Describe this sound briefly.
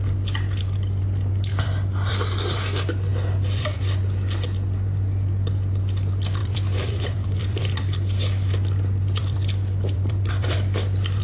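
Wooden chopsticks clicking and scraping against a ceramic bowl of fish in sauce, mixed with close-miked chewing and mouth sounds, over a steady low hum.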